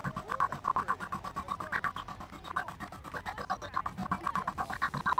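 MakerBot Replicator 2 3D printer at work: its stepper motors whir as the extruder head moves, a quiet, fast, even pulsing buzz with brief shifts in pitch.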